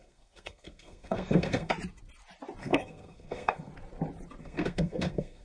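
Chisel work on a wooden bench: a steel bevel-edge chisel paring out the cheeks of a bridle joint, set down on the bench and the workpiece shifted. The result is a run of short scrapes and knocks, starting about a second in and stopping shortly before the end.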